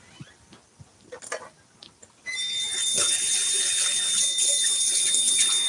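Kitchen tap turned on about two seconds in, water running faintly and steadily into the sink with a thin whistle as hands are washed, then shut off right at the end.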